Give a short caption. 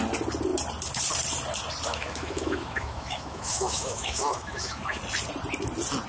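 A flock of Canada geese and ducks calling in short, scattered calls.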